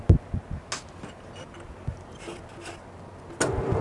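Steel part and tools knocking and clicking against a drill-press vise, then the drill press motor switches on about three and a half seconds in and runs steadily.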